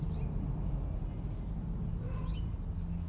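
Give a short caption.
A few faint, short bird chirps over a steady low hum.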